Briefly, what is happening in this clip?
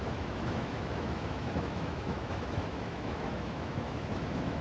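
Hailstorm: hail and rain pelting down in a steady, dense patter of countless small impacts, with no let-up.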